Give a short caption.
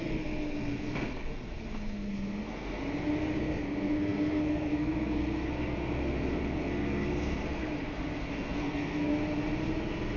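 Mercedes-Benz Citaro city bus engine idling while the bus stands still, heard from behind the rear engine bay.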